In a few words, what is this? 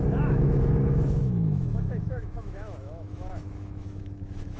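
snowmobile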